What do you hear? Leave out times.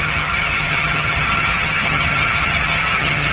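Model diesel locomotive running toward the camera, a steady mechanical hum that grows slowly louder as it comes nearer.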